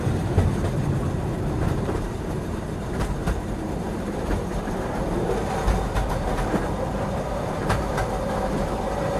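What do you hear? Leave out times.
Train running along the track: a steady rumble with the clickety-clack of wheels over the rail joints.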